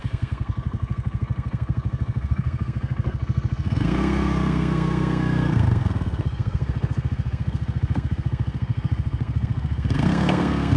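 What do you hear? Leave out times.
Small engine of a 2014 Polaris two-seat youth side-by-side running as it is driven around on gravel.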